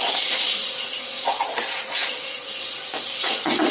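Product jars and bottles being handled and knocking together, with one sharp clink about two seconds in.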